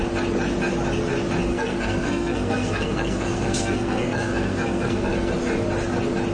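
Steady room hum with a faint, evenly pulsing hiss, and a single sharp click about three and a half seconds in.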